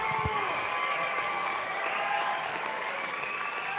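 Audience applauding steadily, with some cheering over the clapping.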